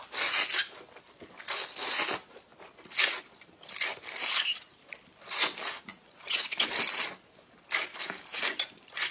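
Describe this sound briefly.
A man loudly slurping Northeastern Chinese cold noodles in broth off chopsticks, in many short noisy slurps with brief pauses between.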